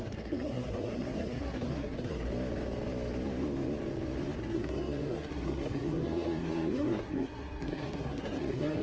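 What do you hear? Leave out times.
Honda CR500's 491 cc single-cylinder two-stroke engine running under load, its revs rising and falling again and again with the throttle.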